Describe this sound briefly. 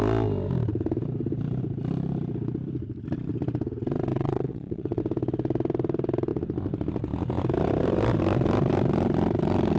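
Small dirt bike engine revving up and down while riding a muddy dirt track, heard close from the rider's own bike.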